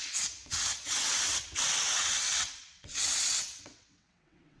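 Compressed-air blow gun blasting dust out of the hoverboard's parts in about six short bursts of hiss. The longest burst, near the middle, lasts just under a second, and the last one ends a little past three and a half seconds in.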